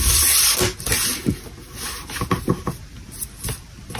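A clear plastic drawing template slid across paper and set down with a click, then a pencil scratching out short ruled strokes along its edge.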